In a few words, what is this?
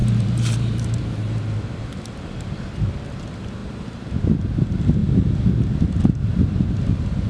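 motor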